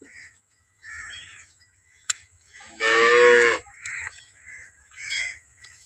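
Cattle mooing once: a single short moo lasting under a second, about three seconds in, with short bird chirps scattered around it.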